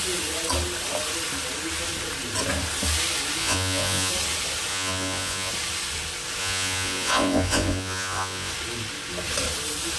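Mixed vegetables sizzling as they fry in a metal kadai while a metal spatula stirs them, with a steady sizzle and a few sharp clinks and scrapes of the spatula against the pan, two of them louder about two-thirds of the way through.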